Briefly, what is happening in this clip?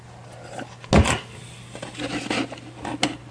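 Handling noise from fingers tapping and rubbing on the recording phone close to its microphone: scattered clicks and scratches.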